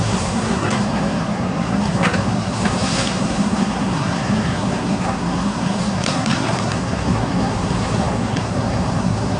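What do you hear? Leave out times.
JCB 3DX backhoe loader's diesel engine running steadily while the backhoe digs soil.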